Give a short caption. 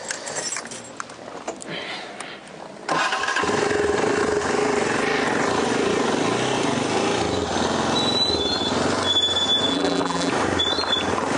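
Motorcycle engine and street traffic.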